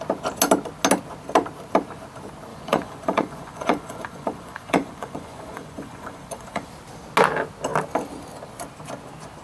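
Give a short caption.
Socket ratchet clicking in short runs as 10 mm bolts are backed out of a car's firewall bracket, among small metallic clinks of the tool and bolts.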